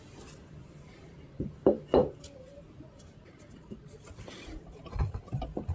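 A wooden blank being handled at a stopped lathe: two sharp knocks about two seconds in, then a brief scrape and a few softer knocks as the blank is set against the headstock.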